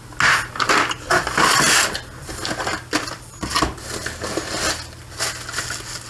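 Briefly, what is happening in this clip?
Plastic bags and bubble wrap crinkling and rustling as packaged exhaust-valve parts are unpacked from a cardboard box, with several sharp knocks as the parts are set down on a wooden workbench.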